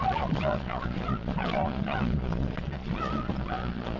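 Beagles baying: short, repeated pitched calls, some overlapping, coming at an uneven pace.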